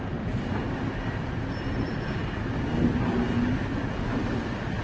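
Coach bus's diesel engine running as the bus rolls down a ferry's vehicle ramp onto the quay, over a steady low rumble. The engine note comes through more clearly from about halfway.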